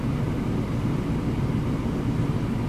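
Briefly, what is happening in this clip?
Heavy truck's engine running steadily.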